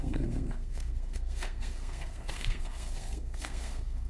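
Book pages being leafed through and paper rustling while the place in the text is looked for, in several short crisp rustles, with a brief low murmur of a voice near the start and a steady low hum underneath.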